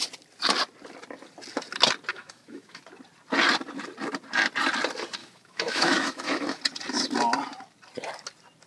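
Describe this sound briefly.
Live Dungeness crabs clattering and scraping in a wire-and-netting crab trap as gloved hands dig through them: irregular bursts of shell-and-leg clicks against the mesh and each other, with short quieter gaps.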